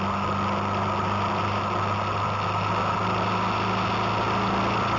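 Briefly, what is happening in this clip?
Vehicle engine running steadily while under way, over a continuous rush of wind and road noise.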